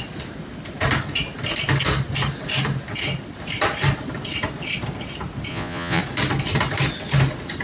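Screwdriver working the CPU heatsink screws of a Dell Inspiron 640m laptop: an irregular run of small, sharp metallic clicks as the screws are loosened. The clicking is normal for these screws and not a sign of damage.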